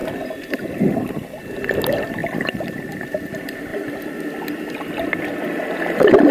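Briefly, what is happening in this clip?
Underwater sound picked up through an action camera's waterproof housing: muffled water movement that swells up several times, with scattered sharp clicks and a faint steady whine.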